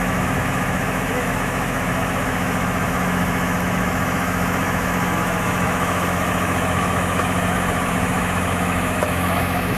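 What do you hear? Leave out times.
ACE 550 NG tractor's diesel engine running steadily as it powers the rear backhoe digging and lifting soil, with a couple of brief clicks.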